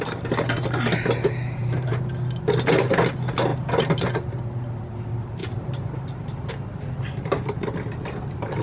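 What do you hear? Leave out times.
Christmas ball ornaments clinking and knocking against each other and the metal-framed glass lantern they are being packed into, in scattered clusters of light clatter.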